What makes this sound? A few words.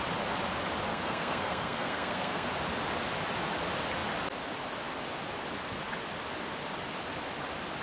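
stream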